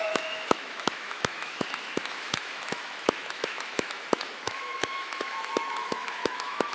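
Applause from a modest audience: distinct, separate hand claps several a second, with a cheer tailing off at the start.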